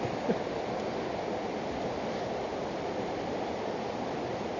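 River running high after rain, an even rushing of fast water past the bank, with a brief low thump about half a second in.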